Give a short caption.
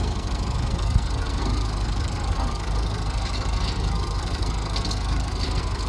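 A steady engine drone that keeps an even level throughout.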